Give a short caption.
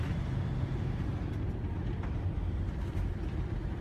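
Steady low rumble of engine and tyre noise inside a moving vehicle's cab, with a faint engine hum that shifts in pitch now and then and a few faint rattles.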